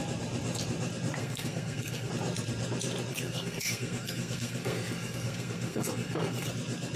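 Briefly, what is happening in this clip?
Scattered light clinks of a spoon and fingers against ceramic plates and a glass dish during a meal at a table, over a faint low hum.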